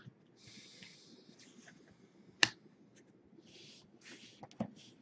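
Trading cards and foil pack wrappers being handled: soft rustling and sliding, with one sharp click a little under two and a half seconds in and a lighter knock near the end.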